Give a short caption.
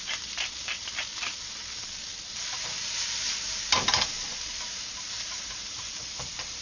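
Sliced onions sizzling in a hot frying pan while being stir-fried, with scattered clicks of the utensils against the pan.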